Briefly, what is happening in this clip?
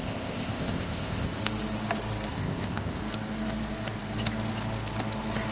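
Steady low mechanical hum made of several even tones at a constant level.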